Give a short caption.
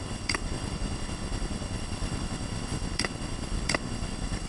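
Five computer mouse button clicks: a pair close together.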